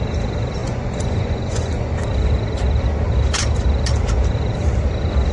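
A cricket trills in short, high-pitched bursts about every second and a half over a steady low rumble, with several sharp clicks and knocks of camping gear being handled, the loudest about halfway through.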